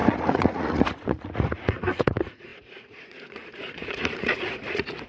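Washing machine running its wash cycle, water and clothes churning in the tub with crackling, splashy noise that eases off after a couple of seconds.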